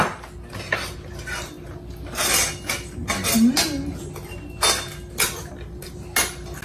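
Forks and spoons clinking and scraping against ceramic dinner plates during a meal: a run of sharp, separate clinks spread across several seconds.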